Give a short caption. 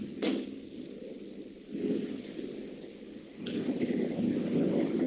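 Classroom background noise while students work silently at their desks: a low, muffled murmur with scattered small clicks and rustles.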